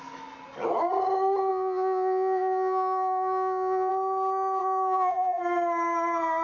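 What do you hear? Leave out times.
A fire engine siren falls in pitch.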